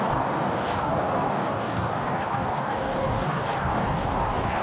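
Small bay waves lapping on a rocky, pebbly shore: a soft, even wash with faint ticks.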